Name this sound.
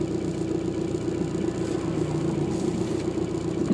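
car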